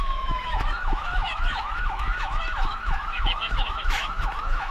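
A siren in fast yelp mode: a short falling tone, then a rapid rising-and-falling wail about three or four times a second, cutting off suddenly near the end. Scattered knocks sound beneath it.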